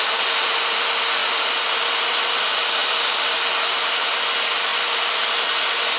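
Black & Decker drill spinning a World's Finest Trimmer as it cuts a .223 case down to .300 Blackout length: a loud, steady whine over the hiss of brass being cut. About five and a half seconds in, the pitch falls as the drill winds down.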